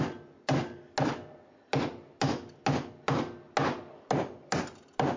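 Hammer striking wooden wall framing, about a dozen sharp blows, roughly two a second.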